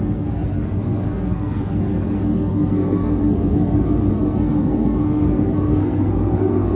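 Steady mechanical hum of machinery running aboard a motor yacht, with a held mid-pitched drone that grows a little louder about two and a half seconds in.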